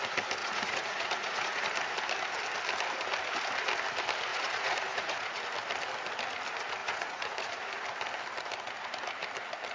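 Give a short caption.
OO gauge model train, a Bachmann Class 90 propelling a rake of Mark 3 coaches, running past on the layout: a steady rattle of wheels on track with many fine clicks over the rail joints.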